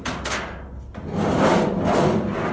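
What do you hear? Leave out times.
Sheet-steel drum of a Kenmore 90 Series dryer being dragged out through the front of the cabinet: scraping and rubbing with a few sharp knocks, in two long stretches.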